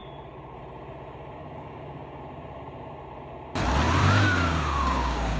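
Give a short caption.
Honda Metropolitan NCH50's 50cc four-stroke single idling with its belt cover off and the cooling fan spinning on the crankshaft.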